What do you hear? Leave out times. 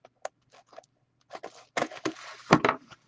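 2015-16 SP Authentic hockey card packaging being torn open and handled.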